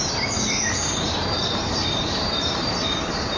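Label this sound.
birds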